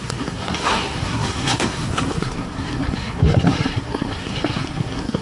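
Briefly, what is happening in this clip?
Flames from fire-starter gel burning in a small steel fire pit of damp firewood, with wind rumbling on the microphone and a few faint crackles.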